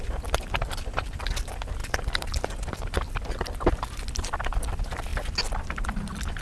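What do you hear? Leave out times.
Close-miked wet chewing and lip-smacking on a mouthful of chicken biryani eaten by hand: a dense, unbroken run of quick smacks and clicks over a low rumble.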